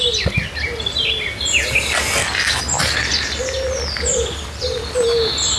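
Wild birds singing faintly, with many short high chirps and trills. From about halfway on, a low note repeats several times, and a single sharp click comes about two and a half seconds in.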